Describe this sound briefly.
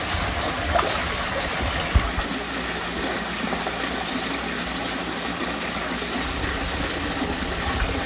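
Steady rush of running water at a fish pond.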